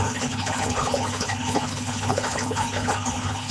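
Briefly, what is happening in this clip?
Aquarium water trickling and splashing, as from a filter outflow, over a steady low hum.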